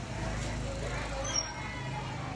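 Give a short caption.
Indistinct voices talking in the background over a steady low rumble.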